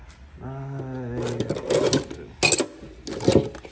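Metal hand tools clinking and clattering as pliers are handled and shifted in a steel toolbox drawer, with three sharp clinks in the second half. Near the start there is a man's short, drawn-out 'umm'.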